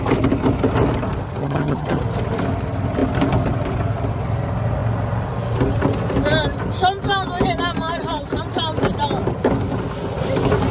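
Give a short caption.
E-Z-GO golf cart driving over a dirt track: a steady running rumble with the body knocking and rattling over bumps.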